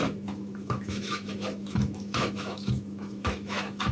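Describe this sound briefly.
Scattered clinks and knocks of bones and pieces of boiled pork knuckle being handled against a dish as the meat is picked apart, over a steady low hum.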